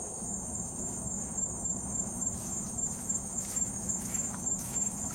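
Crickets chirping in a steady, pulsing high trill, with faint rustling from about two and a half seconds in.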